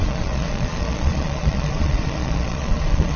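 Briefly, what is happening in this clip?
Tugboat's diesel engine running steadily under way, a low rumble with a hiss of wind and water over it.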